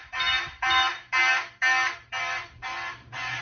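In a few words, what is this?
fire alarm horn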